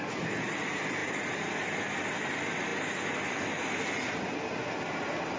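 Roll-to-roll screen printing machine running, a steady mechanical hum with a hiss over it. The sound's character shifts briefly about four seconds in.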